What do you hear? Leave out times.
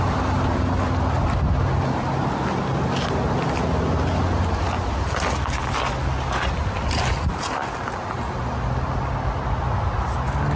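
Steady freeway traffic noise, with scattered footsteps and small knocks from walking across a yard.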